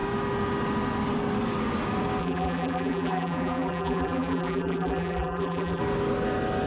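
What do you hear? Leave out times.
Heavy diesel truck engine running at a steady speed, with several steady whining tones over a loud rumble.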